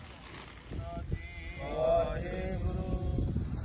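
A voice chanting a prayer, coming in about a second in with drawn-out, wavering held notes.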